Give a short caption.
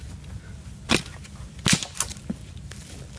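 Hand saw cutting through deadfall wood with rapid back-and-forth strokes.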